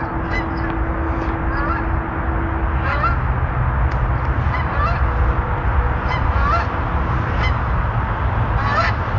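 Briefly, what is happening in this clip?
Geese honking: many short, upward-hooked honks in quick, irregular succession, over a steady low rumble.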